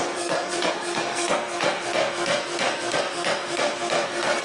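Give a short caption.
3B Nazel forging hammer's 265-pound ram pounding a red-hot stainless steel bar in a rapid, even run of blows, drawing it down to square, over a steady machine hum.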